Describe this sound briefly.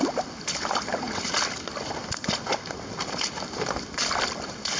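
Footsteps of a person moving quickly over wet forest floor of moss, mud, leaves and rocks: irregular steps and scuffs with plants brushing past.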